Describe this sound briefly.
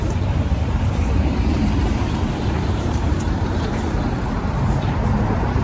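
City street traffic: cars passing on the road beside the sidewalk, a steady low rumble.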